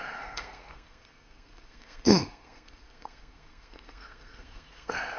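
A man breathing hard with effort while forcing a thick brass bugle bell flare on a steel bell mandrel. A breathy exhale comes at the start, a short grunt with falling pitch about two seconds in, and another exhale near the end, with a few faint light clicks of metal in between.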